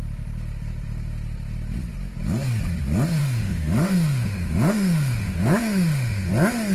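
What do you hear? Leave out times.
2020 Kawasaki Ninja 1000SX's inline-four engine running through a de-cat exhaust: idling.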